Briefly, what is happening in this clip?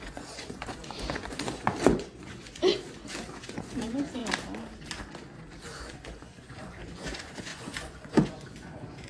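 French bulldogs pawing, scratching and nosing at a cardboard box on a wooden floor: irregular scrapes and knocks of claws on cardboard and nails on the floor, a few louder thumps among them.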